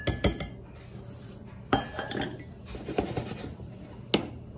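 Metal tablespoon clinking against ceramic mugs, and the mugs knocking on the countertop as they are handled: a string of sharp clinks, a couple of them ringing briefly, near the start and about one and a half seconds in.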